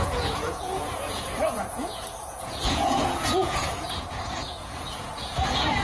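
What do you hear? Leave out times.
Beluga whales calling above the water: many short rising and falling chirps and squeals.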